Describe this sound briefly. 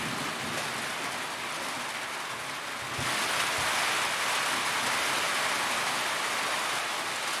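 Steady rain drumming on a corrugated metal roof, a dense even patter.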